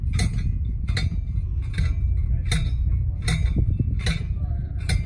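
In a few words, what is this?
clicks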